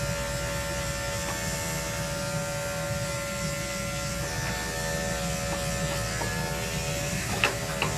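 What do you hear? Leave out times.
Corded electric dog grooming clippers running with a steady buzz as they shave a shih tzu's coat.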